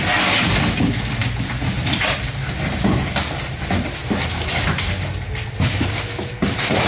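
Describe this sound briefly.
Empty cardboard boxes being handled, lifted and folded: irregular rustling, scraping and knocks of cardboard, over a steady low hum.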